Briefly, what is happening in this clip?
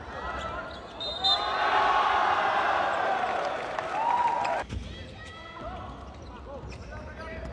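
Live court sound from a basketball game in a gym: a ball bouncing on the hardwood floor, short squeaks of sneakers, and players' voices calling out.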